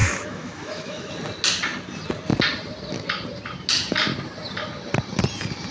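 Handling noise from a handheld phone: scattered clicks, knocks and short rustles as it is moved about and brushes against a blanket.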